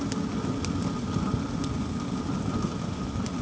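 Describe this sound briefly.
Wood fire in a small camp stove under a steel pot, burning with a steady low roar and a few sharp crackles of the burning sticks.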